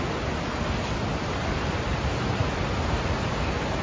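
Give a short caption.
Marmore Falls waterfall.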